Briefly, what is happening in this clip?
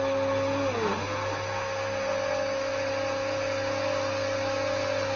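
Homemade CNC router's spindle running with a steady whine while its small bit cuts a groove into fiberboard.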